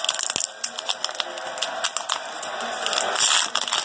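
Foil wrapper of a trading card pack crinkling as it is handled and stood on a wooden table. Scattered small clicks, with one soft knock about half a second in and denser crinkling near the end.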